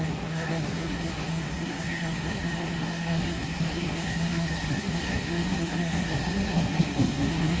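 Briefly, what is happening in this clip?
Long freight train of car-carrier wagons running through a station at speed.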